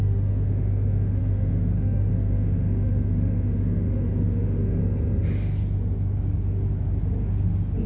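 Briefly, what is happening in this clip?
MAZ-226 bus's engine and road noise heard from inside the passenger cabin while riding, a steady low drone.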